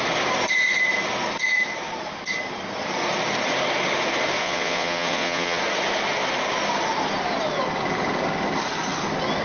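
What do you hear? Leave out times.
CNC lathe machining brass bar stock under flood coolant: steady machine noise with coolant spray, and a few falling whines. The sound changes abruptly a few times.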